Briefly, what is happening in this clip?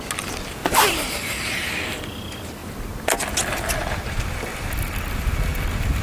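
A cast with a fishing rod.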